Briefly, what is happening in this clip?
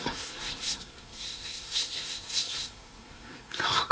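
Hands rubbing a thick body lotion into the skin of the hand and forearm.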